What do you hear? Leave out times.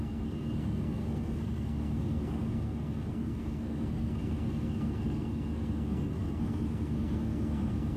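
Steady cabin noise of a jet airliner in flight: an even low drone of engines and airflow, with a faint steady hum running through it.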